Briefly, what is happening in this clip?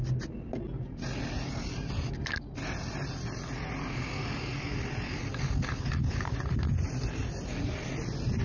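Acrylic aerosol spray paint can hissing in long bursts, with several short breaks between passes.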